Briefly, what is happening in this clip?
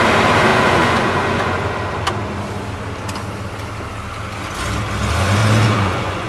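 1981 Chevrolet Camaro Z28's V8 running at idle, heard from inside the cabin.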